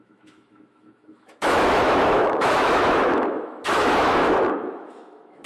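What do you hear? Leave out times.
Pistol shots in an enclosed indoor range.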